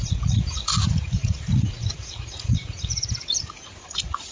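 Wind buffeting the microphone in low, uneven gusts, with small birds chirping now and then. A high thin tone pulses on and off at even spacing behind them, and a single sharp click comes about half a second in.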